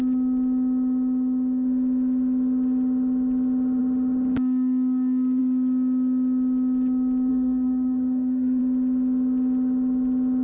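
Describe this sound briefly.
A single steady low tone held unchanged throughout, a soundtrack drone.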